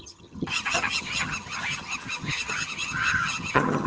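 A flock of birds calling, with many short calls overlapping. The calling starts abruptly about half a second in and cuts off just before the end.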